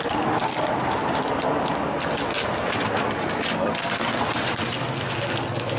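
Clear plastic protective film crackling as it is peeled back off the strongly glued surface of a diamond-painting canvas, an irregular run of sharp crackles and clicks. A low steady hum sits underneath and grows louder near the end.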